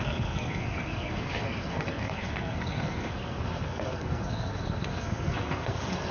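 Hoofbeats of a Missouri Fox Trotter horse walking on the dirt footing of an arena, with a few sharp, irregularly spaced knocks. Small birds chirp during the first half.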